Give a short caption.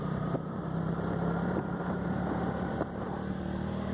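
Motorcycle engine running under way.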